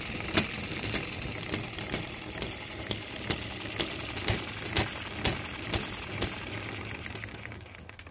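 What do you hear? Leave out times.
Microcosm M94 hit-and-miss model engine running.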